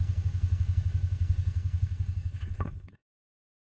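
Motorcycle engine running with an even low pulse, then a brief clatter, and the sound cuts off suddenly about three seconds in.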